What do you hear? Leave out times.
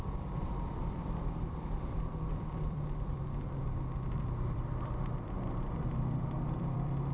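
Car engine heard from inside the cabin on a race track, running near 6,000 rpm.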